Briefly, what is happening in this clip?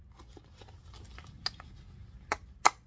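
Leather handbag being handled.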